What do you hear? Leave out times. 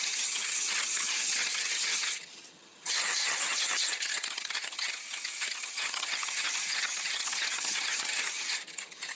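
Aerosol spray can of grey primer hissing in long sprays.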